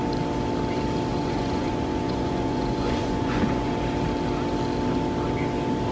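A quiet, steady hum of several fixed tones, as of a motor or appliance running, with one small tap about three and a half seconds in.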